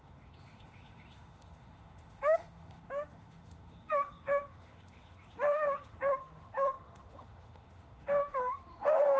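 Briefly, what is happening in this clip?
A pack of three beagles baying as they run a rabbit's scent trail.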